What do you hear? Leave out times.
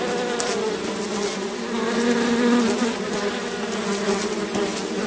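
A swarm of honeybees buzzing: a steady drone of many overlapping wingbeat tones that waver in pitch.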